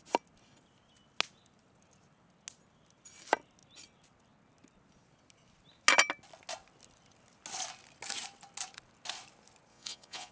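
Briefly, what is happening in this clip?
A large knife chopping tomatoes on a wooden cutting board.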